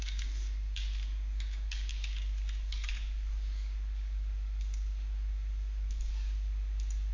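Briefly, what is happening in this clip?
Scattered clicks and taps of a computer keyboard and mouse.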